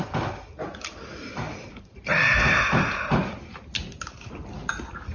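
Eating at the table: a metal spoon clicking and scraping in a ceramic rice bowl, with one louder scrape lasting about a second near the middle, amid soft chewing.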